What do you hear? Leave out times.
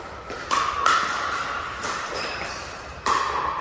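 Pickleball paddles striking a hard plastic ball in a rally.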